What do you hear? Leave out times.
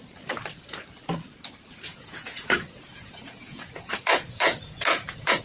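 Hollow knocks and clacks of bamboo on bamboo as poles of a bamboo frame are handled and fitted together: a few scattered knocks.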